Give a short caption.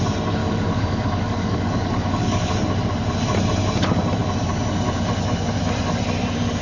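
Truck engine idling steadily, a constant low hum.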